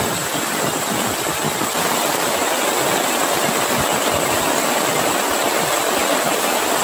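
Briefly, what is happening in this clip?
Heavy rain pouring down steadily, falling on grass and on standing floodwater.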